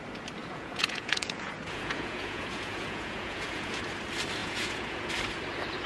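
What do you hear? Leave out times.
Steady rushing noise of outdoor water.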